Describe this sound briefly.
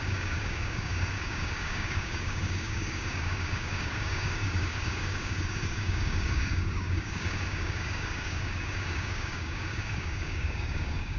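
Kawasaki KLR650 single-cylinder motorcycle riding at a steady road speed, its engine running under a loud, steady rush of wind over the camera.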